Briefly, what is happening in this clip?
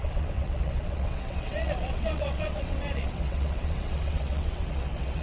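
Heavy diesel engine of a truck-mounted crane running steadily.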